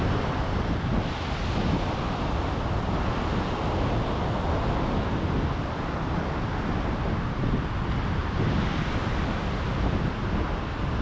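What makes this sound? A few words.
ocean waves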